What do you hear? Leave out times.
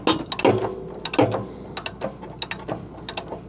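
A long ratchet with a 27 mm socket clicking as it turns out a water heater's anode rod nut. The pawl ticks in short irregular runs.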